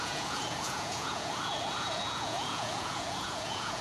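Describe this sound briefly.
A siren sounding in a fast yelp.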